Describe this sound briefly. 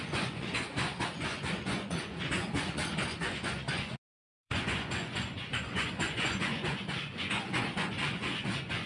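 A long freight train's loaded wagons rolling past at close range, with a steady, dense clatter of steel wheels over the rails.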